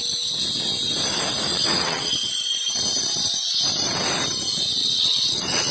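Electric angle grinder with a cutting disc sawing a groove into a brick and mortar wall: a steady high whine, with a harsh grinding noise that swells each time the disc bites into the brick and eases as it lifts off, several times over.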